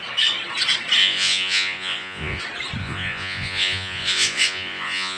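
A flock of budgerigars chattering and squawking, a constant overlapping chorus of short high calls, with a few low bumps around the middle.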